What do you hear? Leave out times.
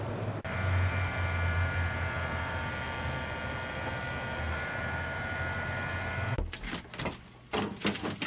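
A steady low rumble with a hum.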